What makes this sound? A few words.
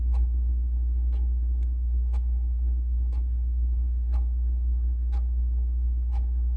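clock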